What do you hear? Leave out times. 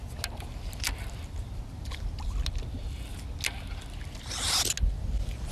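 Low wind rumble on the microphone, broken by scattered sharp clicks.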